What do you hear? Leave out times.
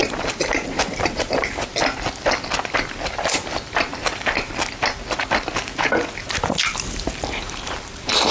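Close-miked eating: a person biting and chewing crunchy food.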